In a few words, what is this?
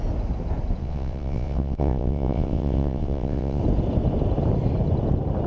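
wind noise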